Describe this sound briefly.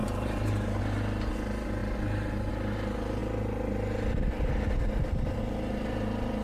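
An engine running steadily at an even idle.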